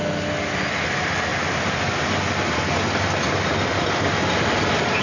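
Speed dozer working, its engine running steadily under load as the blade pushes crushed concrete. A rushing, grinding noise from the moving material builds over the first second or two and stays steady.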